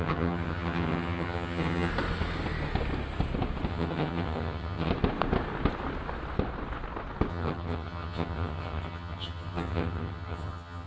通霄鎮白西里, Miaoli County - Near the fishing port
Near the fishing port, Fireworks and firecrackers, Traffic sound
9 March 2017, 10:36